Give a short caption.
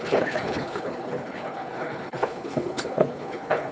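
Onboard running sound of a Keisei AE100 series limited-express car on the final approach to its terminus: irregular clicks and knocks from the wheels over rail joints and points.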